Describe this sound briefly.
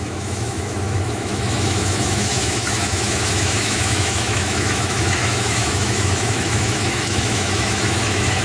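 Sauce of oyster sauce, soy sauce, sugar and water sizzling in a hot frying pan with pork and vegetables on a gas burner.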